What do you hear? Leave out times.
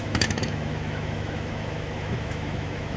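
Steady mechanical hum in the background.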